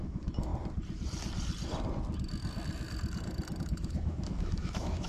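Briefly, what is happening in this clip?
Small boat's engine running steadily with a low rumble.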